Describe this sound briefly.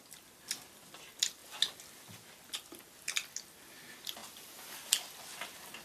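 People chewing food eaten by hand.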